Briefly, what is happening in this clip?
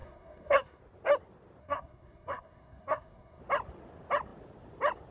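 A dog barking: one bark.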